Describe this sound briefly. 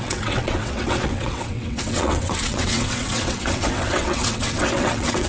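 Hands handling a small cardboard box and its plastic-wrapped contents: irregular rustling and crinkling of packaging with scattered light clicks and taps.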